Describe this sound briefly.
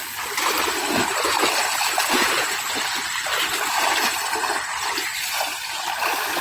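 Splashing and sloshing of shallow muddy water as people wade and grope through it by hand among reeds.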